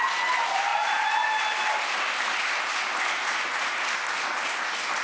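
An audience applauding steadily, with a few voices calling out near the start; the clapping eases off toward the end.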